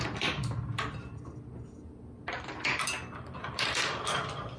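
Wooden blocks toppling one after another and clattering onto a wooden tabletop in a chain reaction: a run of separate hard clacks and knocks, busiest around three and four seconds in.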